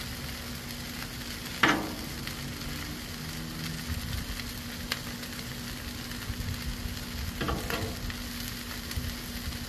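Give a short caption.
Shredded cheese and a tortilla frying on a Blackstone flat-top steel griddle: a steady sizzle.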